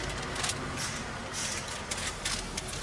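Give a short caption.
Lorry running at low speed, heard from inside the cab.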